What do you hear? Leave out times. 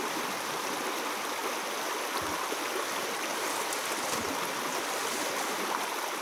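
Shallow river rushing steadily over stones.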